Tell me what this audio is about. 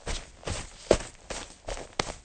run grass
Running through dry grass and leaves